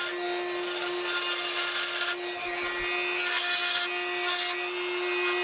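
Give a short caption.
Handheld rotary tool with a conical burr grinding the edges of a cast metal motor frame.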